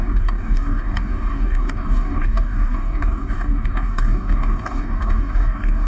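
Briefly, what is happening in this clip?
Loud, steady wind rumble on the microphone of a camera on a moving bicycle.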